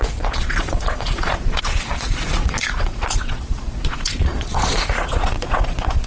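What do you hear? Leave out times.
Close-miked chewing of a mouthful of chicken biryani eaten by hand: a quick, irregular run of wet mouth smacks and clicks, with some crunchy bites.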